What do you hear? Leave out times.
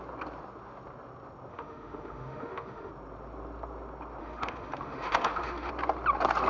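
Tree branches scraping, crackling and snapping against a Jeep Wrangler and its ham radio antenna as it pushes through brush.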